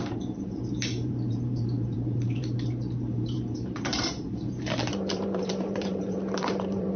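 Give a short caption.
Aquarium filter running with a steady hum and a trickle of water.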